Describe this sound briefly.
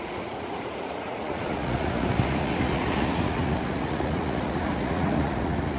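Small ocean waves breaking and washing up the beach in a steady hiss of surf.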